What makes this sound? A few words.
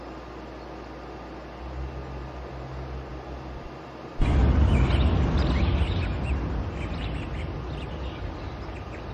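river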